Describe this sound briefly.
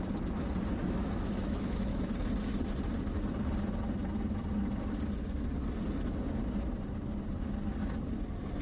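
Soft-touch automatic car wash working over a car, heard from inside the cabin: a steady low machine hum under the rush of water and suds on the body.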